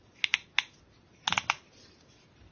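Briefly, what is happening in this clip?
Scattered small clicks and taps of tools and brake parts being handled while a hydraulic bike brake is bled, irregular.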